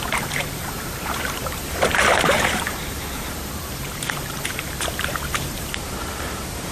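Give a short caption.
A hooked trout splashing and thrashing in shallow water as it is drawn in to the shore.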